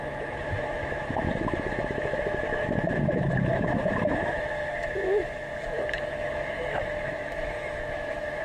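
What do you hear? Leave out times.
Underwater sound in a swimming pool.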